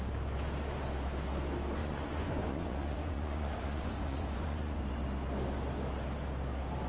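Diesel machinery running steadily with a deep low hum, in a large reverberant waste shed where a mini excavator is working close by.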